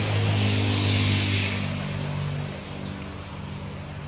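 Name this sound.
engine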